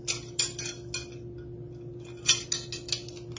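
Plastic measuring spoons on a ring clicking against each other and a spice jar as they are handled, in two short runs of quick clicks about two seconds apart.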